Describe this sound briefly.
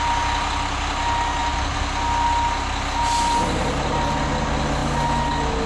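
Ready-mix concrete truck backing up.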